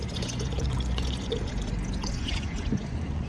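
Steady low rumble of wind and handling on a phone microphone held close while a person drinks, with a few small clicks.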